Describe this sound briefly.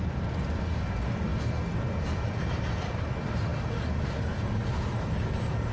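Freight cars of a Union Pacific manifest train rolling past steadily, with a low rumble and the clickety-clack of wheels over rail joints.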